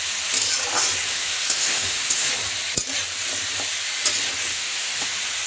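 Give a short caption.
Cubed potato and brinjal sizzling as they fry in oil in a metal kadai, with a metal spatula scraping and clicking against the pan as they are stirred.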